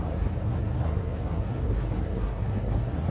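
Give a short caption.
Fjord tour boat's engine running steadily: a constant low drone under an even rush of noise.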